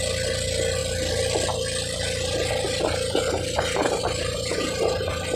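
Motorized outrigger boat running steadily under way, its engine giving a steady drone, with wind buffeting the microphone and water rushing past the hull.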